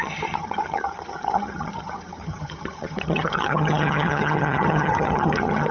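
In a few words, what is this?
scuba bubbles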